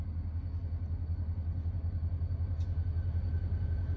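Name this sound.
train horn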